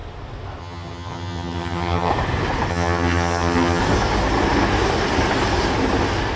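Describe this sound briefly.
Tobu N100-series electric train passing on the line.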